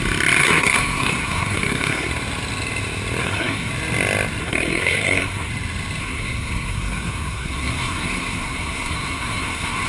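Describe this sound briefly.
Quad bike (ATV) engine running steadily while riding over a rough, muddy dirt track, heard from a camera mounted on the quad.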